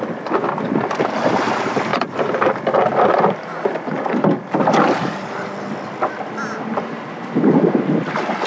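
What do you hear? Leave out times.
A large hooked snook thrashing and splashing at the surface beside a small skiff, with irregular splashes, knocks and scuffs on the boat and wind on the microphone.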